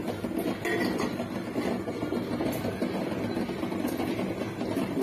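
Kitchen clatter: a sharp metal clink about a second in and another just before the end, over a faint steady background.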